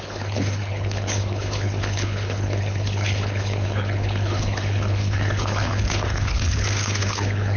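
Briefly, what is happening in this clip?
Pond water trickling and bubbling from the aeration and filtration, over a steady low hum.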